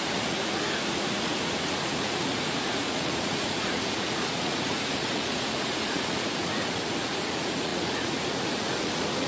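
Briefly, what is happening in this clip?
Waterfall pouring over rock ledges into a rocky pool: a steady rush of falling water.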